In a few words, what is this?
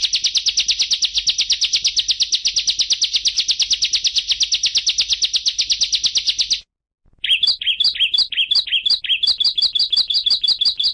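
prinia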